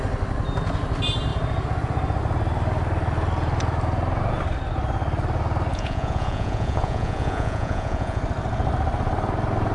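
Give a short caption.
Yamaha R15 V3's 155 cc single-cylinder engine running as the motorcycle pulls out and rides slowly through street traffic.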